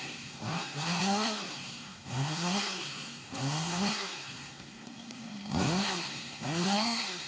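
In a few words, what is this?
chainsaw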